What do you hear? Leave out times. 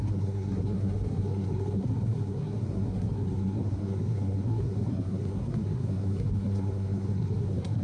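Inside an airliner cabin while taxiing: the jet engines run at low taxi power under a steady low rumble and hum, with a few faint clicks.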